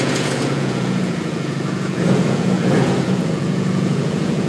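2002 Subaru WRX's turbocharged flat-four engine running steadily just after being started: the engine of a car wrecked in a front-on collision still runs, with its front end stripped off. The level lifts slightly a little over two seconds in.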